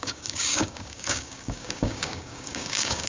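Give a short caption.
Packing tape being pulled and torn off a cardboard shipping box.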